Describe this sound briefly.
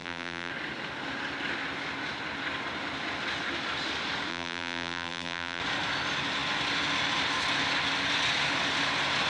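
CSX diesel-electric locomotives running past close by, their engines a steady drone with a hiss of turbocharger and blower noise that grows louder as the units come alongside.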